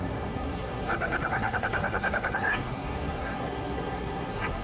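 A night-time call from an unidentified tropical jungle animal: a rapid trill of even pitched notes, about ten a second, lasting under two seconds and ending in a louder rising note, over a steady hiss of wind.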